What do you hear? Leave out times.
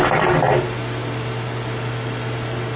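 Shisha (hookah) water bubbling as smoke is drawn through the hose.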